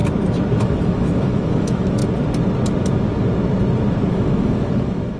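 Steady low rumble of a Boeing 747-400 heard on the flight deck, with a few light clicks about one and a half to two and a half seconds in, fading out near the end.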